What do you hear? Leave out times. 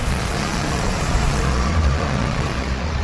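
City street ambience dominated by steady road traffic noise, a continuous low rumble of passing cars.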